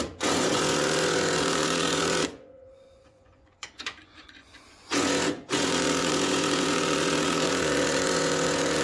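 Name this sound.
impact driver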